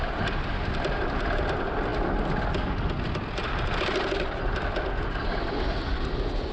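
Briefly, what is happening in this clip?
Steady wind and road noise while riding an electric bike through traffic.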